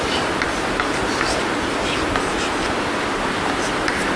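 Chalk writing on a blackboard: a few faint, sharp, irregular taps and scratches of the chalk as an equation is written, over a low room hiss.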